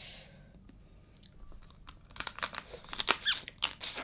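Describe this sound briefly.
Close-miked eating sounds: biting and cracking into the shell of a raw blue swimmer crab, tearing at it, and chewing.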